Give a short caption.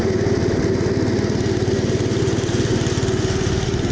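1972 Gravely Commercial 10A walk-behind tractor, its 10 hp Kohler K241 single-cylinder engine running steadily while its front snowblower throws snow.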